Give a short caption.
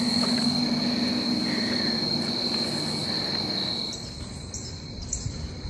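Insects trilling steadily in one high, unbroken tone over a low hum.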